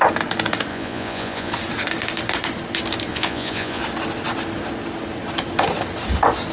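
Hands handling a paper picture book: faint scratching and clusters of quick light clicks, with a soft thump about six and a half seconds in.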